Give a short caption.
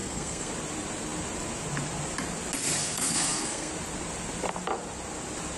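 Sharp metal clinks and knocks as a lathe's tailstock drill chuck and drill bit are handled with a metal tool.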